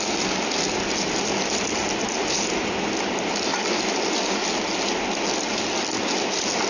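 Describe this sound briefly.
Steady rain falling, an even hiss with a few faint ticks.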